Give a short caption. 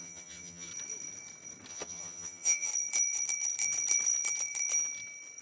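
Bicycle bell ringing: a faint steady ring.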